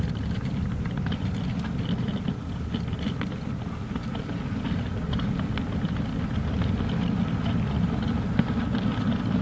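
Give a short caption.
Model railway goods wagons rolling past over the track.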